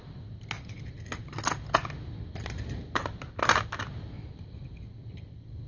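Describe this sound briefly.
Small plastic First Gear toy garbage carts clicking and knocking against each other and a plastic box as they are packed in one by one. The clicks are sharp and irregularly spaced, about eighteen in all.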